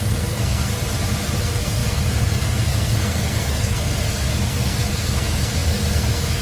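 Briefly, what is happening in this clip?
Sausages sizzling as they fry in a frying pan, over a steady low hum.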